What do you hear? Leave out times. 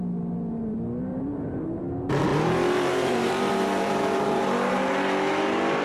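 Drag-racing engines revving hard and accelerating, in several clips cut together.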